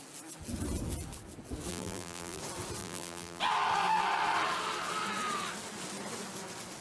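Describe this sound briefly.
Flies buzzing.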